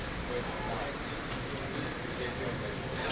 Shalu Station, Shalu District - In the station
From the station hall to the platform